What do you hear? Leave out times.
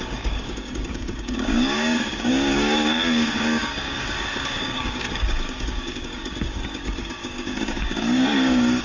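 Dirt bike engine heard from the rider's helmet, revving up and dropping back again and again as the bike rides a rough singletrack trail.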